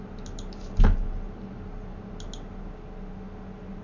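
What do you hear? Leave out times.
Typing on a computer keyboard.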